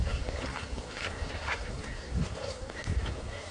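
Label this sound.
footsteps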